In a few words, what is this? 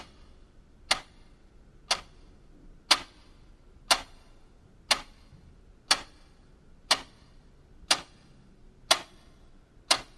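clock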